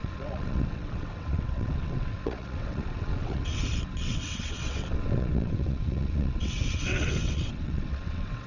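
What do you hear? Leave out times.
Boat's outboard motor running steadily at trolling speed.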